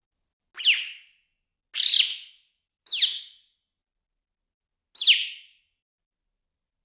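A bird calling: four short, high calls, each a quick falling note, about a second apart with a longer pause before the last.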